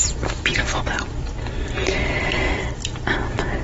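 A very quiet pause: a soft, whispery breath about a quarter second in, then a few small, faint clicks and a faint thin tone.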